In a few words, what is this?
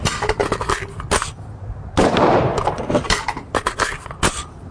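rifle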